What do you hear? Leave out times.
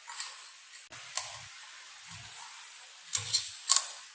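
Irregular light clicks and taps, about a dozen.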